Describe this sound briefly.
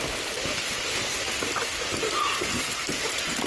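Footsteps on a rocky dirt path.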